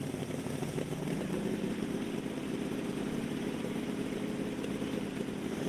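Supercharged rat-rod engine idling with an open exhaust, a steady low, lumpy drone whose pitch steps up slightly about a second in.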